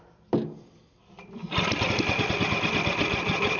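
Small air-cooled Wells engine with a pot-metal block being spun by hand to start. It gives a few sharp pops, then catches about one and a half seconds in and runs with rapid, even firing and a steady high whine.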